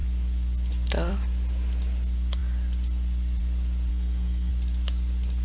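Computer mouse clicks, about six spread unevenly, each entering one letter on an on-screen calculator emulator, over a steady low electrical hum.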